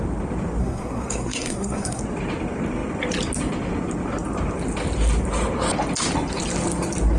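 Spicy gravy poured from a glass bowl onto white rice, dripping and splattering, with scattered small clicks and taps. Near the end, fingers squelch as they mix the wet rice.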